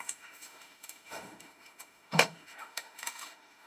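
Plastic in-tank fuel pump module being handled and turned over while its clips are checked: scattered light clicks and rattles, with one sharp louder knock about two and a half seconds in.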